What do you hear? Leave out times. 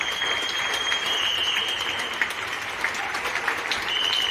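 Many people clapping from the balconies of surrounding apartment blocks: dense, steady applause.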